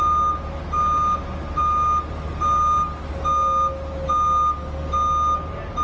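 Forklift reversing alarm beeping steadily, about one beep every 0.8 seconds, as the Yale forklift backs up, with its engine running as a low steady hum underneath.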